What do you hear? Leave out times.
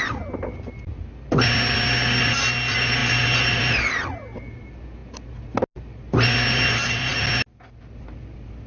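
SawStop table saw running in short bursts, its motor and blade giving a steady whine that starts suddenly and, after most runs, winds down with a falling pitch as the saw is switched off and the blade spins down. This is the saw cutting spline slots in the corners of a mitred box held in a 45° jig.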